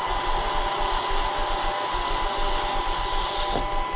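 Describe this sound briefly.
Loud, heavily clipped dashcam audio: a steady electrical buzz with a constant whine and no change in pitch, typical of a cheap dashcam's microphone picking up its own interference.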